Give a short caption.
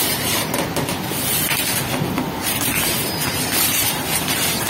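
A sheet of paper being folded and creased by hand on a tabletop: faint, irregular rustles and crisp crackles as the paper is handled and fingers press the folds flat.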